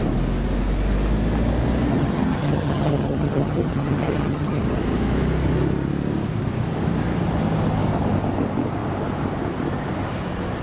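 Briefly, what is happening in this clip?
JR Kyushu 817 series electric train rolling slowly across the points during a shunting move, a steady low rumble.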